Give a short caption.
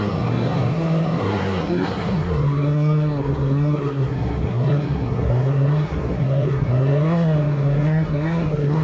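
Snowmobile engine running hard through deep powder, its pitch rising and falling over and over as the throttle is worked.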